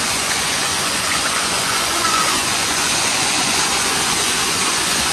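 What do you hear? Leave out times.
Rushing water: a steady, even hiss that holds the same level throughout.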